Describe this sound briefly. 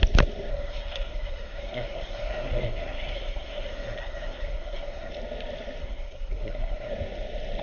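Muffled underwater sound picked up by a camera in a waterproof housing.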